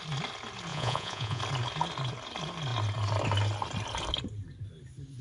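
Liquid poured from a plastic jug into a motorcycle tank, a steady splashing pour into the filler neck that stops abruptly about four seconds in.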